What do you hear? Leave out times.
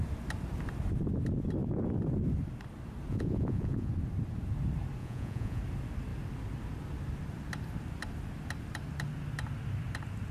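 A low, steady motor hum.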